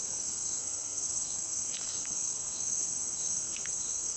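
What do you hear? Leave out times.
Night insect chorus.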